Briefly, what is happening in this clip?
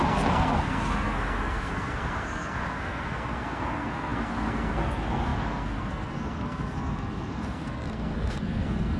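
Street traffic.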